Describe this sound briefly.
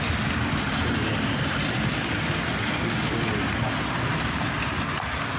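Bachmann OO-gauge Maunsell N Class 2-6-0 model locomotive running with its coaches: a steady rumble of the motor and wheels on the track.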